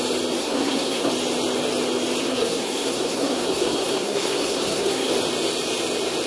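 Gas-fired pot forge running: the burner gives a steady rushing hiss with a constant low hum underneath.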